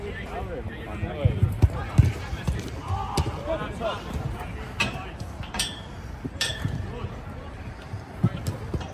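A football being kicked and bouncing on artificial turf, several dull thuds close together about one to two seconds in and a few sharper strikes later, with players' shouts and calls across the pitch.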